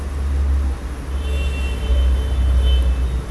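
Steady low rumble of background noise, with a faint high whine through the middle and a single sharp click at the very end.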